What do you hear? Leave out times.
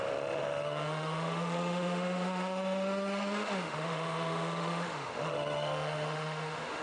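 Motorcycle engine pulling away from a stop. The revs rise and fall a couple of times.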